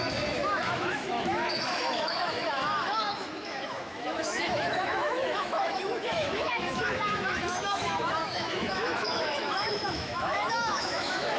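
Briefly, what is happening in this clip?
A basketball being dribbled on a hardwood gym floor, with repeated bounces, under steady chatter and shouts from players and spectators in a large, echoing gym.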